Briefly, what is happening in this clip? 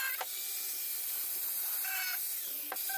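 Chicago Electric 4-inch angle grinder cutting through steel, its motor whine wavering up and down under load.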